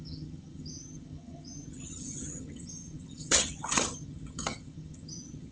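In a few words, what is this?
bird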